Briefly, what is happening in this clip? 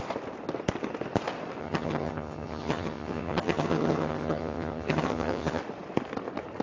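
A consumer firework from a '4 Seasons' set firing from the ground close by: a steady crackle of sparks cut by many sharp bangs, with more fireworks going off in the distance all around.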